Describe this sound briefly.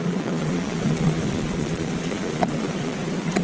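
Steady rain falling.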